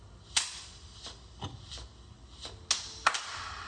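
Sharp, irregular slaps of hand percussion, about five in all. The loudest comes about half a second in, and two more come close together near the three-second mark.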